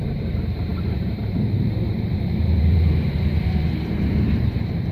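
Low, steady outdoor rumble from a night-time phone recording, with a faint steady high whine above it.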